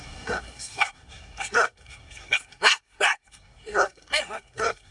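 A dog barking repeatedly inside a car: a quick run of short, sharp barks with brief gaps, some of them bending up and down in pitch.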